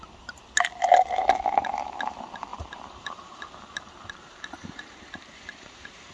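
A sparkling drink poured from a bottle into a crystal flute. The pour starts about a second in, its tone rising as the glass fills, with a fine crackle of popping bubbles that goes on as the foam settles.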